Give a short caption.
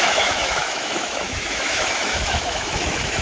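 Water washing and lapping at a shoreline.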